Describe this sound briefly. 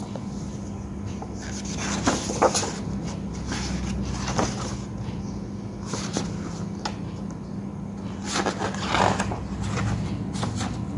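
Paper pages of a hardcover picture book being turned and handled: scattered rustles and light taps, with a steady low hum underneath.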